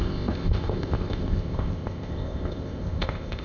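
Footsteps: scattered, irregular steps and small knocks over a steady low rumble.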